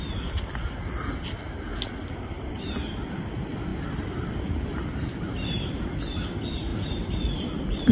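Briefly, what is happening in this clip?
Footsteps of rubber boots through dead leaves on a woodland path.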